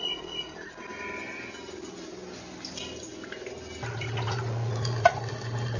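Purified water dripping and trickling slowly from a Xiaomi countertop water purifier's faucet into a stainless steel basin. The flow is slow because the filter has just been changed. A low steady hum comes in about three and a half seconds in.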